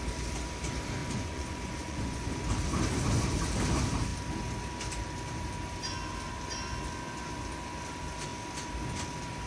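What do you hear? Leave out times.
Ride noise of a Toronto streetcar heard from inside the car.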